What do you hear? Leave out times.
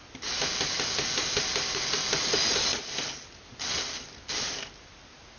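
Lego Technic gearbox: small electric motors driving a long train of plastic gears, whirring and rattling in runs that start and stop.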